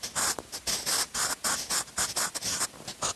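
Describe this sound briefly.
Staedtler Mars Lumograph Jumbo 8B soft graphite pencil writing on notebook paper: a faint, continuous run of short, quick scratching strokes, irregular in rhythm.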